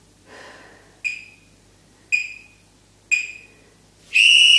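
Workout interval timer counting down: three short beeps about a second apart, then one longer, louder beep that marks the end of the timed hold.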